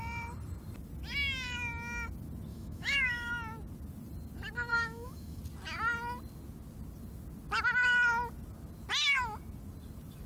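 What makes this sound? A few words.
cat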